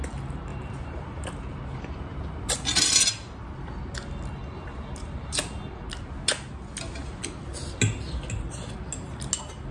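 Close-up eating sounds of spicy instant ramen noodles: chewing, a loud slurp about three seconds in, and scattered sharp clinks of a fork and spoon against a ceramic plate and a small glass bowl.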